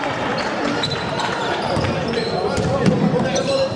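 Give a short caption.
Basketball being dribbled and bounced on a wooden gym floor during a game, with players' voices calling out, all echoing in a large hall.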